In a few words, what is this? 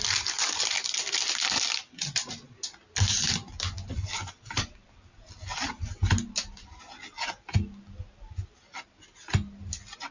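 card pack wrapper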